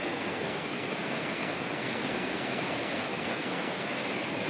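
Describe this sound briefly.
Steady, loud rush of fast-flowing river water tumbling through shallow rapids over rocks.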